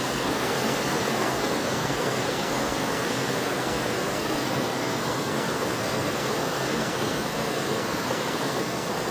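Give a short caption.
Steady rushing noise with no breaks and no change in level.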